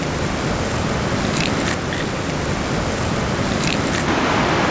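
Eggs sizzling as they hit a hot cast-iron skillet of frying vegetables, a steady sizzle with a few short sharp cracks of eggshells being broken.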